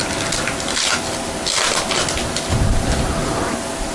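Foil wrapper of a Topps Chrome trading-card pack torn open and crinkled by hand: a handful of short, faint crackles and rustles over the first three seconds, then cards slid out of the pack.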